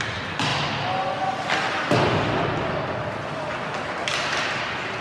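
Ice hockey play heard from the stands: four sharp knocks of puck and sticks against the boards, the loudest about two seconds in, over a steady murmur of spectator voices in the rink.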